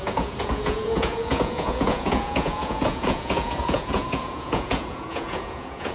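Hiroshima Electric Railway 3900-series articulated tram pulling away: its traction motors whine with two tones that rise steadily in pitch as it gains speed, over a rapid run of sharp clicks and clatter from the wheels on the rails.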